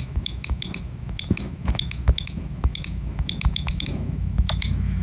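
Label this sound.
clicking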